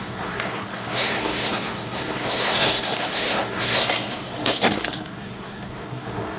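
Beach pebbles rattling and shifting in several bursts, with one sharp click a little before five seconds in, then quieter.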